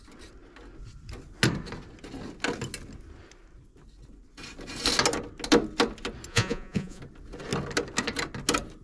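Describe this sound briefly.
Irregular clicks, rattles and scrapes of hands working wires and connectors at a heat pump's defrost control board in the outdoor unit's sheet-metal control panel.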